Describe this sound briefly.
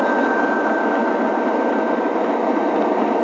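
Model train running along the layout track, heard from a camera riding in the train: a steady mechanical whir and rolling rumble of small wheels on the rails.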